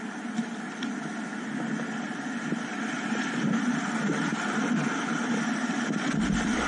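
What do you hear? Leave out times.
Whitewater rushing and splashing around a kayak running a steep rocky rapid, with water buffeting the camera microphone in a heavy rumble.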